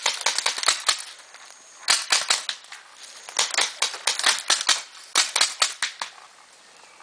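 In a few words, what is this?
paintball marker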